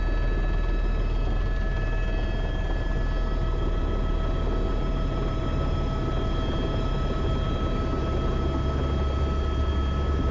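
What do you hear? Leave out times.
Helicopter heard from inside its cabin: a steady low rotor thrum under a constant turbine whine as it descends and sets down.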